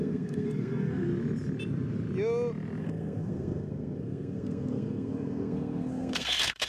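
Several motorcycles and scooters riding past at low speed, their engines a steady drone, with voices in the background. About two seconds in, a short pitched call rises and falls. Near the end a loud rushing noise burst cuts in.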